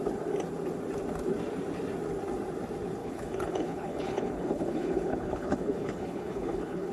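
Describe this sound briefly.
Ride-on miniature railway train running along its track: a steady rumble of the locomotive's drive and steel wheels on the rails, with scattered sharp clicks.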